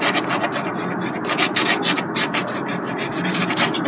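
AnB Eagle graphite pencil hatching on drawing paper: faint, quick back-and-forth strokes scratching against the paper, several a second.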